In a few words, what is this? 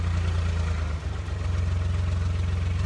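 tractor engine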